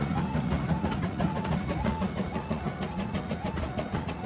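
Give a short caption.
Level crossing audible warning alarm sounding a steady repeating two-tone yelp. Under it, the last coaches of a passing train rumble and clack over the rails.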